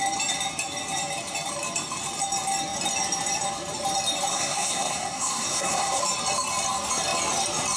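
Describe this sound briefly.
Many bells worn by a flock of sheep on the move, jangling continuously and growing steadily louder as the flock approaches.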